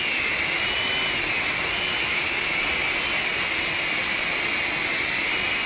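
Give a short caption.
Ducted drone's electric motors and propellers whining over a steady hiss, the pitch wavering up and down as the throttle changes.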